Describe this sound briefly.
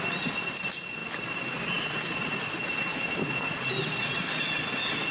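Forest ambience: a steady high-pitched insect drone holding at fixed pitches, with a few brief sharp clicks scattered through.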